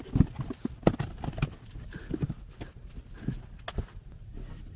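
Scattered light knocks and clicks as the parts of an MGB heater box are handled and positioned, irregular taps with the sharpest about a second in.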